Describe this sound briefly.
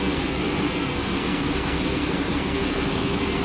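Cummins ISL inline-six diesel engine of a 2005 New Flyer D40LF transit bus running steadily, its pitch not changing.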